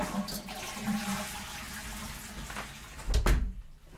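A toilet flushing: a steady rush of water, with a loud thump near the end before it cuts off.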